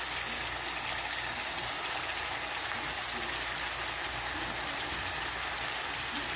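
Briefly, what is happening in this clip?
Slices of Japanese sweet yam (camote) frying in shallow oil in a pan: a steady sizzle, with a few faint pops.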